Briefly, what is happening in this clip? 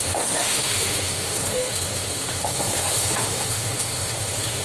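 A spatula scooping fried rice out of a pan into a serving bowl: faint scraping and rustling of the rice with a few soft taps.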